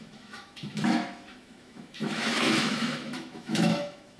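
Metal cooking pot and its lid knocked about by a cat's paw: a clank about a second in, a longer scraping rattle from about two seconds, and another clank near the end.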